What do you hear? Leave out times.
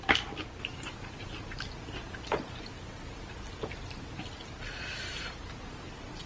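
Close-miked chewing and wet mouth sounds of someone eating a seafood boil with rice.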